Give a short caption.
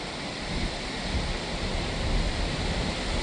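Strong hurricane wind rushing and buffeting the microphone.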